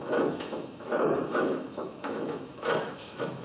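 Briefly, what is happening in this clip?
Thin steel sheet-metal edge of a car's inner front wing being bent straight with pliers.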